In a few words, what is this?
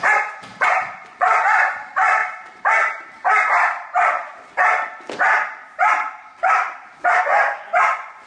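dog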